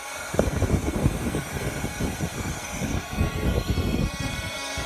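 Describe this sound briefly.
Electric heat gun running, its fan motor giving a steady high whine over an uneven low rumble of blown air, while it shrinks marine-grade heat-shrink tubing over a coax connector.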